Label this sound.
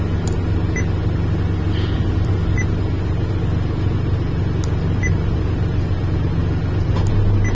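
touchscreen beep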